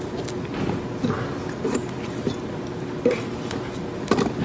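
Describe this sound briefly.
Pages of a Bible being turned and the book handled: faint rustles with scattered small clicks and taps, over a low steady hum.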